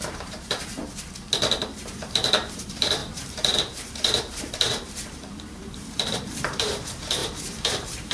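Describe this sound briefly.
Light clicks, knocks and rubbing as a gloved hand works a new oil filter element and its housing cap into place on a Peugeot 1.6 HDI diesel engine.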